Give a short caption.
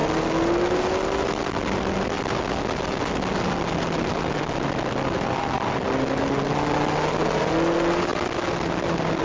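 Ariel Nomad's engine, a Honda 2.4-litre four-cylinder, heard onboard, revving up and down repeatedly as the car is driven hard, over a steady rush of wind noise.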